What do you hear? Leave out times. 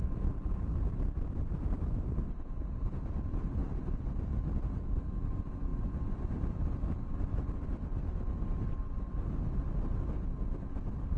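Triumph Tiger 800 ridden at a steady cruise: wind rushing over the bike-mounted microphone together with the engine and road noise, loud and unchanging, with a faint steady whine above it.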